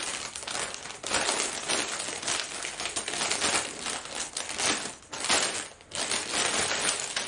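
Clear plastic garment bag crinkling and rustling as it is handled and opened, on and off with short breaks about a second in and around five and six seconds in.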